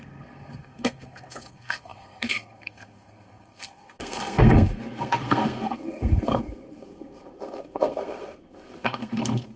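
Chef's knife tapping a few times on a bamboo cutting board as an onion is finely chopped, then a loud knock about halfway and rustling as a plastic bowl is brought in. Near the end, chopped onion is scraped off the board into the bowl, with a final short knock.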